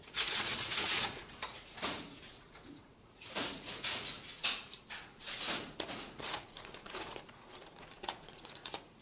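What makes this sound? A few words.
handloom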